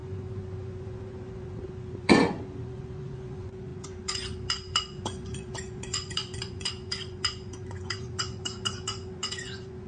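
A metal spoon clinking and scraping against a bowl as beaten egg is emptied into a frying pan: one loud knock about two seconds in, then a quick run of sharp clinks, about two or three a second. A steady low hum runs underneath.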